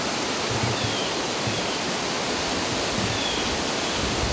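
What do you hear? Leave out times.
Steady, even rushing hiss of woodland outdoor ambience.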